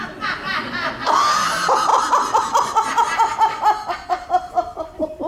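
A woman's high-pitched laugh, a long run of quick "ha"s that breaks out loudly about a second in, then slowly falls in pitch and fades away. It is laughter at a just-spoken joke.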